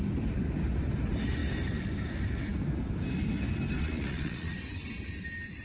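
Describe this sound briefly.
A slow-moving freight train's cars rolling past: a steady low rumble of wheels on rail.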